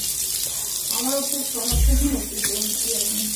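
Tap water running steadily into a sink while someone washes her face, with a faint voice murmuring in the background about halfway through.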